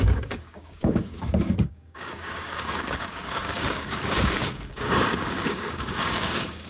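A few handling knocks and thumps. Then, about one and a half seconds in, a continuous rustling and crinkling of packaging starts, rising and falling as items in a package are rummaged through.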